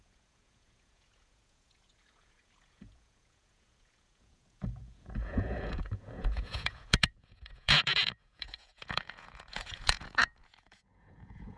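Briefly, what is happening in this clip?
Scraping, rubbing and knocking right at the microphone of a camera mounted on a canoe as it is handled and turned on its mount. A few faint knocks come first.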